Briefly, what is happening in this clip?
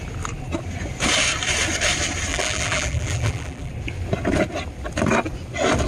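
Paper food wrapper rustling and a plastic fork clicking while someone eats.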